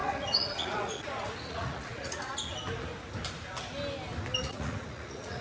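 Badminton rally in a large gym: a few sharp racket-on-shuttlecock hits, with short high squeaks of sneakers on the hardwood court in between.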